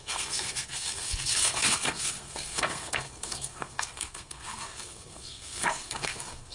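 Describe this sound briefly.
Paper pages of a booklet turned and smoothed by hand: a run of irregular rustles and flicks.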